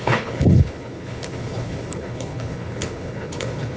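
Scattered clicks of a laptop keyboard being typed on, with one short dull thump about half a second in, the loudest sound.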